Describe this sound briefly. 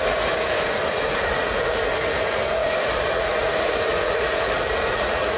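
Revlon blow dryer running steadily on low with its nozzle attachment on: a constant rush of air with a steady whine in it.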